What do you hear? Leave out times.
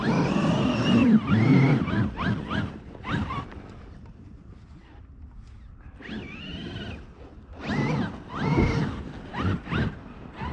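Traxxas RC monster trucks' brushless electric motors and drivetrains whining in repeated bursts as they are throttled through snow. The whine rises and falls in pitch with each burst.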